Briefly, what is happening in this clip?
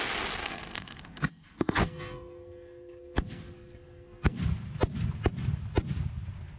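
Fireworks shells fired from ground mortar tubes at close range: a long loud crackling hiss broken by a few sharp bangs.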